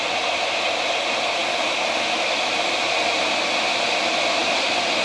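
Small electric travel kettle heating water toward the boil: a steady hiss that slowly grows louder and brighter as the water warms.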